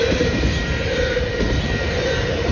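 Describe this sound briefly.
Union Pacific intermodal freight train's loaded well cars rolling past: a steady rumble and rattle of steel wheels on rail.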